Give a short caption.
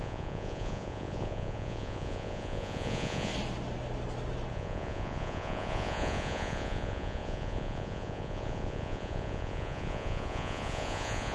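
Steady road noise of a car driving at highway speed, heard from inside the cabin: tyre roar and a low engine hum.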